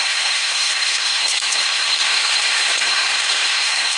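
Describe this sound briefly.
Sped-up sound of screws being taken out of a graphics card's backplate with a small screwdriver: scattered quick clicks and taps over a steady hiss with a thin high whine.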